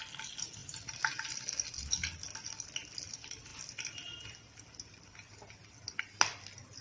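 Whole garam masala spices sizzling and crackling faintly in a little hot oil in a nonstick kadai, with many small ticks over a light hiss. The sizzle fades about four seconds in, and two sharper ticks come about six seconds in.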